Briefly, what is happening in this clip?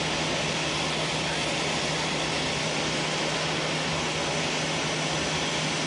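Steady, loud mechanical drone with a constant low hum under a hiss, from aircraft or ground machinery running on the airport apron.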